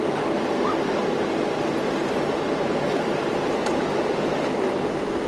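Steady rushing hum inside a Boeing airliner's cabin as it taxis after landing: the idling jet engines and cabin air blending into one constant noise.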